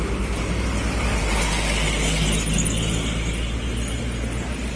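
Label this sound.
road traffic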